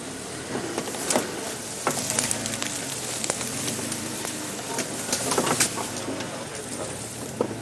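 An open safari vehicle creeping forward off-road, with irregular crackling and rustling of twigs and dry brush under the tyres and against the vehicle, over a faint low engine hum.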